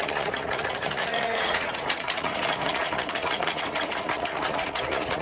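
Electric anchor windlass hauling in the anchor chain: a fast, even mechanical clatter of chain links running over the gypsy.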